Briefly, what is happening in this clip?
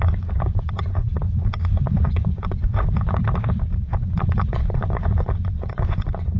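Vehicle jolting fast over a rocky dirt trail, heard inside the cabin: a dense low rumble with frequent sharp knocks and rattles.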